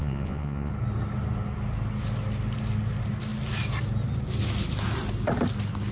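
Light pattering and rustling of footsteps through woodland ground cover, with a short, sharper rustle a little under five and a half seconds in.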